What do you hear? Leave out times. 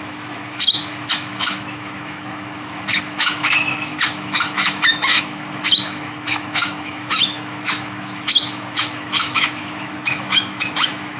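Male brown-throated sunbird calling while held in the hand.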